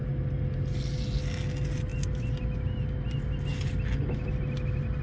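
Steady low hum of a boat's engine idling, with a faint steady tone above it and a few faint ticks.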